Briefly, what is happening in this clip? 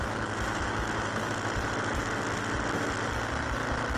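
Motorcycle engine running at road speed, its note rising and falling a little with the throttle, under heavy steady wind noise on the microphone.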